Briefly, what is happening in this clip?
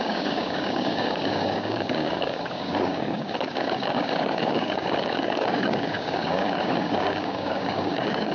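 Battery-powered Plarail Thomas toy train running, heard from on board: a steady whir of the small motor and gears, with frequent clicks and rattles as the wheels roll over the plastic track joints.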